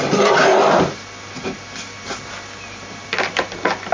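Workshop handling noises at a router table: a brief rubbing scrape in the first second, like a wooden board pushed across the table top. Then a short cluster of light clicks and knocks near the end as parts and tools are handled.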